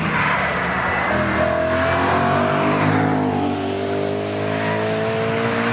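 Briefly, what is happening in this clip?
Dodge Viper V10 running at low revs with a steady rumble as it pulls away slowly, the pitch dropping as it passes.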